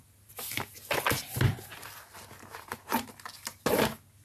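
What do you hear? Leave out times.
Cardboard card box being handled and moved across a corrugated board: a few short scrapes and rustles.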